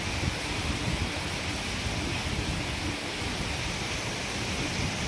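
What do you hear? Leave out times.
Muddy floodwater running fast down a street, a steady rushing noise without pause.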